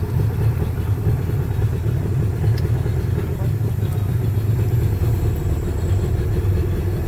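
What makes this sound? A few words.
outboard motor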